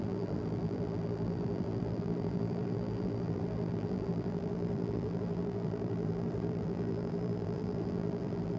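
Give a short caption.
Learjet cabin in flight: a steady rushing jet-engine drone with a whining tone that rises slowly in pitch.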